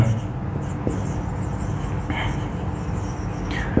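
Marker pen scratching on a whiteboard as a word is written, faint and in short strokes.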